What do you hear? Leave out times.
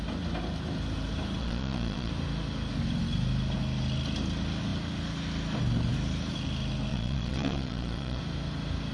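Morbark Boxer 320 mini skid steer loader's engine running, its pitch stepping up and down as the bucket is lowered and the machine drives on its tracks.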